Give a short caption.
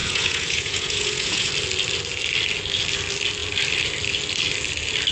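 Steady hiss of running water at a swimming pool, with a faint low hum underneath.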